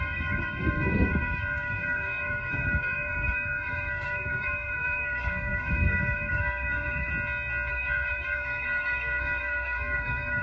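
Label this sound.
crossing bell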